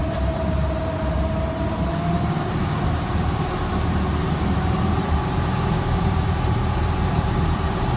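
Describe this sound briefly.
Amphibious Duck tour boat under way on a river, heard from aboard: its engine runs with a steady low drone over the rush of water from its wake.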